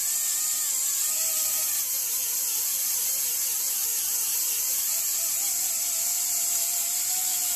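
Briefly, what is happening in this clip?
Air-powered sander with a small sanding pad pressed against a maple disc spinning on a lathe: a loud, steady hiss, with a fainter whine that rises and falls in pitch as the pad bears on the wood.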